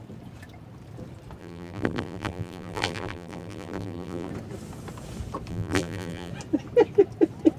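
Clicks and knocks of a fishing rod and spinning reel being handled, then a quick run of about seven short, pitched squeaks near the end.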